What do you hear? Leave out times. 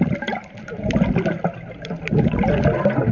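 Scuba regulator breathing recorded underwater.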